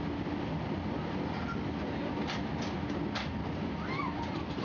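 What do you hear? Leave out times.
Steady running noise inside a 12-series passenger coach: wheels on the rails with a clickety-clack over the joints, under the constant hum of the SuHaFu 12 car's diesel generator engine.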